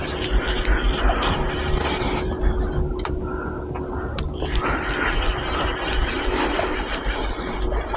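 Irregular light clicking and rattling from a saltwater fishing rod and reel being handled, over a low wind rumble on the microphone.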